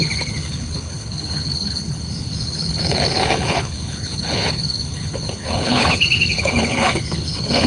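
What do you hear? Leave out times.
Round file rasping through the cutters of a Robin chainsaw's chain in short hand strokes, a stroke or a few at a time with pauses. A steady high buzz of insects runs underneath.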